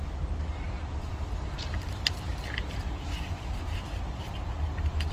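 Hands scratching and rustling in the dry mulch and soil of a garden bed: faint, scattered small scratches and ticks over a steady low rumble.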